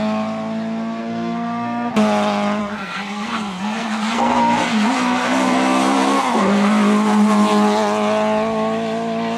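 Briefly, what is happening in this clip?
Engines of classic Lada saloon rally cars at high revs as they pass at speed, pitch rising through each gear and dropping at the changes, in several passes one after another.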